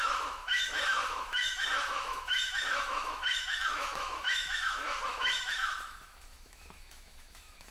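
An animal calling over and over, about once a second, seven times in a row, each call dipping a little in pitch. The calls pause for about two seconds near the end.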